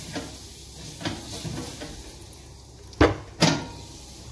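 A metal kitchen utensil knocking twice against cookware, two sharp clanks about half a second apart a little past the middle, over low kitchen clatter.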